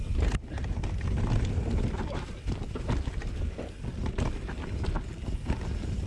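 Mountain bike rolling down a rough dirt and leaf-covered forest trail: tyres on dirt and dry leaves, and the bike rattling with many small knocks over bumps, with wind rumbling on the microphone.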